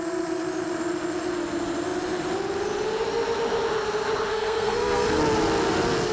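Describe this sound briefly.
Brushless motors of a QAV250 racing quadcopter, heard through its onboard camera.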